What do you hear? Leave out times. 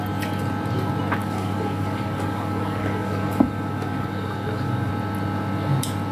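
A steady mechanical hum made of several steady tones, from a kitchen appliance. Over it come scattered small clicks and smacks of eating fish and rice by hand and chewing.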